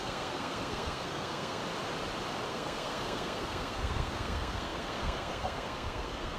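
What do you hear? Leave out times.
Surf washing onto a sandy beach as a steady hiss of breaking waves, with gusts of wind buffeting the microphone now and then.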